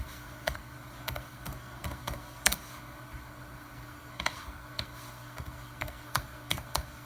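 Fingers tapping and clicking on a laptop's plastic touchpad and palm rest: faint, irregular clicks, about fifteen in all, with a steady low hum underneath.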